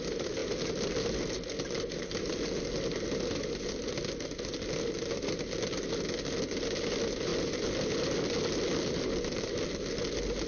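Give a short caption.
Rain and hail hitting a car's body: a dense, steady patter strewn with many sharp ticks from single impacts.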